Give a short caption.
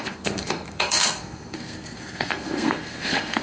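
Granular bonsai soil, a mix of Fujiyama soil and akadama, being scooped into a plastic bonsai pot and worked in around the roots by hand: scattered clicks and rustles of hard grains.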